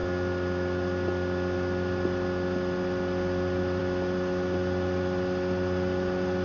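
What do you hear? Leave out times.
Steady electrical hum with several fixed tones over a faint hiss.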